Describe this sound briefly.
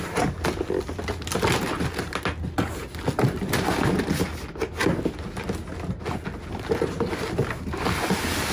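Packaging being handled by hand: plastic wrap crinkling, tape and straps being worked and torn, and a cardboard carton being opened, with many sharp clicks and knocks.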